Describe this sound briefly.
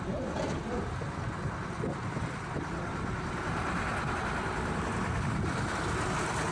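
Engine of an old DAF cab-over box truck running as it approaches, growing steadily louder.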